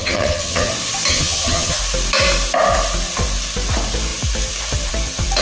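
Spatula stirring and scraping chopped ginger, onion and garlic sizzling in oil in a pot, in irregular strokes over a steady frying hiss.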